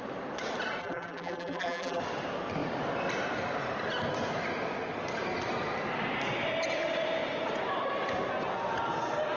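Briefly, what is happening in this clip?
Badminton rackets striking shuttlecocks, a string of sharp, irregular hits through the rallies, over the chatter of many voices in a large, echoing hall.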